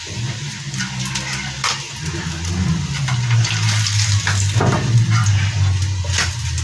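Pieces of coated fish frying in hot oil in a pan, sizzling, with sharp clicks of a utensil against the pan as the pieces are turned. A low steady hum runs underneath.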